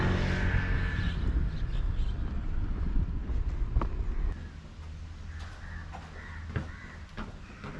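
A motor vehicle passing close by on the road, loudest at the very start and fading over the first couple of seconds into a low traffic rumble that drops away suddenly about four and a half seconds in. In the quieter stretch that follows, crows caw a few times.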